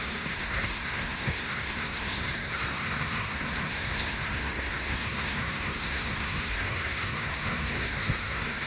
Shap, Penrith, UK - Rain on power lines
rain causing power lines to discharge. Zoom H2n.
3 January 2022, 15:40